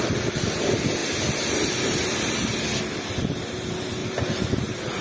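Wind buffeting the microphone over the steady hiss of the car wash's high-pressure spray, with a faint steady hum underneath and a brief rising tone near the end.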